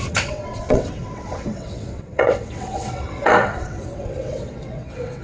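Crockery clinking and knocking as dishes are handled: four sharp clinks, the loudest about three and a half seconds in.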